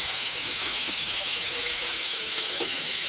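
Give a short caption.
Steady high hiss of food sizzling in a hot frying pan.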